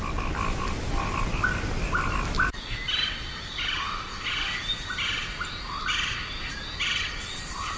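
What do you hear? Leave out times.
Frogs calling in a dense chorus of rapid, repeated chirping notes.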